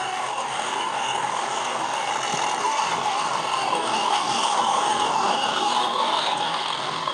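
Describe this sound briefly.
ESU LokSound sound decoder in an OO gauge model Class 37 diesel, playing a Class 37's English Electric engine sound through the loco's speaker as it runs under power.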